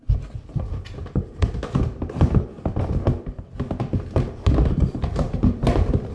Sound effects > Objects / House appliances
plastic boxes handling and tweaking
Tweaking and moving an empty plastic box inside a larger plastic box. Recorded with Zoom H2.
plastic, box, tweaking